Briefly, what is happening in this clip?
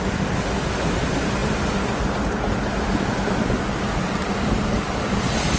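Inside a 1959 Edsel Corsair convertible driving with its soft top up: a steady low engine drone mixed with road and wind noise.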